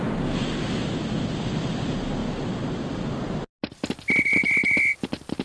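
A steady rushing noise that cuts off suddenly, then a pea whistle blown in a short trill of about four pulses, over a quick patter of running footsteps.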